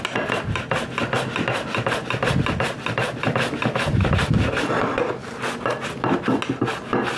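Half an onion slid rapidly back and forth over a handheld mandoline slicer, each stroke a short scrape as the blade shaves off a paper-thin slice, in a quick, even rhythm of several strokes a second.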